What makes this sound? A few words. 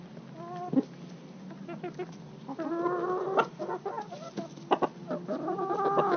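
rooster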